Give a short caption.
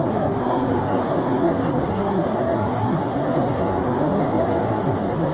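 Cabin sound of a 1963 Chevrolet Corvair under way: the air-cooled, rear-mounted flat-six engine running together with road noise.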